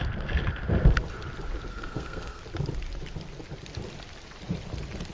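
Skis ploughing through deep powder snow, picked up by a body-mounted action camera as an uneven rumbling with wind on the microphone. Irregular thuds run through it, the sharpest about half a second in.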